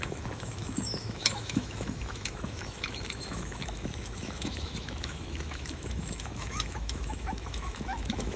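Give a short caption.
Cavapoo puppies and dogs eating raw mince from a stainless steel bowl: scattered clicks and taps of mouths against the metal and paws on paving stones, over a low steady rumble.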